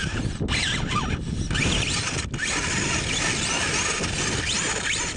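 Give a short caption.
Brushless electric motor and drivetrain of a Wraith-based RC rock buggy whining under load as it climbs a loose dirt-and-rock slope. The pitch wavers with the throttle, mixed with the tyres scrabbling in the soil.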